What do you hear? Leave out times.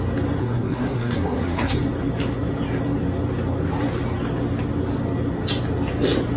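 Chewing milk-soaked cereal, with a handful of sharp clicks from a metal spoon knocking against a plastic tub, over a steady low hum.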